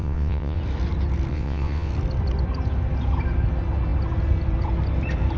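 Outdoor ambience: a steady low rumble with faint, scattered short chirps in the distance.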